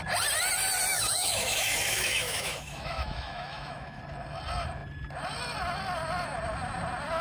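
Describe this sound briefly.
Electric motor and gearbox of a Radio Shack 4X4 Off Roader RC truck whining as it drives over loose dirt. The pitch rises and falls with the throttle, in several louder bursts.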